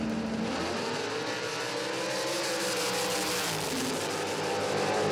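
Two drag-racing cars, one a Buick Regal, launching off the line and accelerating down the strip at full throttle, their engines loud and steady throughout.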